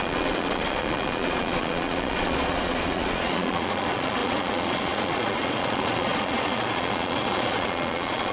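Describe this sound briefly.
Cabin noise of a Bristell light sport aircraft in cruise: a steady drone of the piston engine and propeller.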